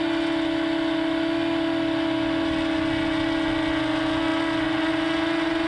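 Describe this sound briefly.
Quadcopter's electric motors and spinning propellers, heard close up from the camera mounted on its frame: a steady, loud, buzzing whine whose pitch wavers slightly up and down with the throttle.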